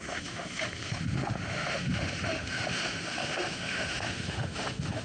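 Footsteps splashing and sloshing through shallow water over grass, a quick, irregular run of splashes that grows louder after about a second.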